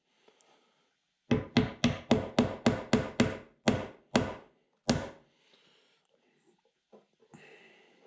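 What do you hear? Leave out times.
Steel claw hammer driving small wooden dowel rungs into the holes of a wooden ladder rail.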